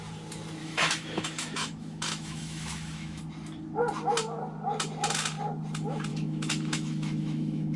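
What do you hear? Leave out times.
Small ice-fishing spinning reel being cranked in short spells, a little squeak on each turn of the handle, with scattered sharp clicks over a steady low hum.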